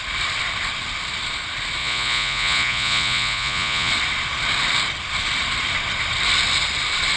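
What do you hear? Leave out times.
Wind buffeting a head-mounted camera's microphone, mixed with the rush of water under a kiteboard riding at speed; a steady, unbroken noise.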